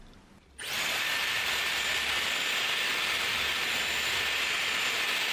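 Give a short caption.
Dyson Airwrap hair styler running with hair wrapped around its curling barrel: a steady rush of air with a thin high whine.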